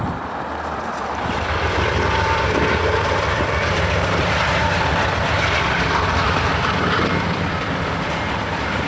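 Freight train rolling past on an elevated track. A diesel locomotive's steady engine drone is joined by the even rumble and rush of wheels on rail from the tank cars and hoppers behind it, growing louder about one and a half seconds in.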